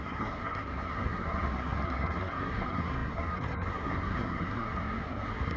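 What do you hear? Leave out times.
A 50cc Motobi BS1 scooter engine, partly derestricted, runs steadily at cruising speed under wind rumble on the microphone.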